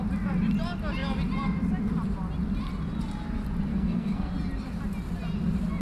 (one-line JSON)
{"date": "2009-11-21 14:27:00", "description": "Brussels, Parc Duden\nChildren playing, people wandering.", "latitude": "50.82", "longitude": "4.33", "altitude": "68", "timezone": "Europe/Brussels"}